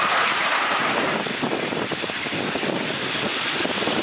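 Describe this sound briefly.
Running noise of a ride-on miniature steam train on a raised track: a steady rumble and clatter of the riding car's wheels on the rails, with wind on the microphone.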